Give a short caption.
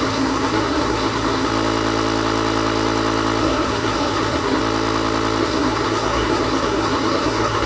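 Built-in air compressor of a JFEGWO 6000A jump starter running steadily while inflating a car tyre through a hose on the valve. It makes a constant motor hum with a buzzing drone.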